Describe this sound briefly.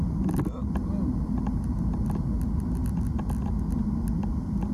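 Steady road and engine noise inside a car cabin cruising at highway speed.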